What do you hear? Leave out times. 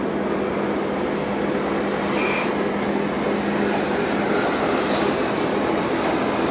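Kitson & Co 0-6-0T steam tank locomotive moving slowly, with a steady hiss of escaping steam and a couple of brief high squeaks.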